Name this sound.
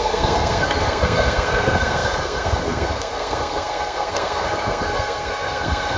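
diesel locomotive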